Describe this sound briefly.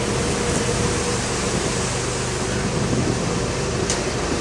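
Concrete truck's engine running steadily, a constant hum under a wash of noise.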